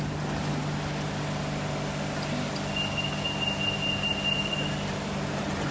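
Siemens EMU A1 metro train standing at a platform with its doors open, giving off a steady low hum. About two and a half seconds in, a thin high tone sounds steadily for about two seconds.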